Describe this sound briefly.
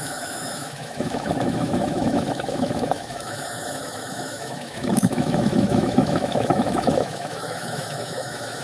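Scuba diver breathing through a regulator underwater: a short hiss on each inhale.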